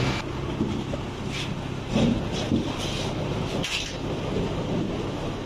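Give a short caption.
Hands working pieces in a tray of dry breadcrumbs: a handful of short rustles and brushes of crumbs.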